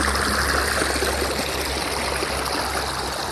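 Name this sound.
stream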